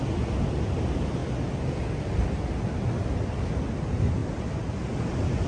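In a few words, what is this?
ocean surf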